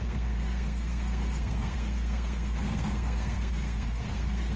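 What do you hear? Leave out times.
Steady low drone of a vehicle's engine and tyres on a wet road, heard from inside the cabin while driving through heavy rain, with an even hiss of rain and spray over it.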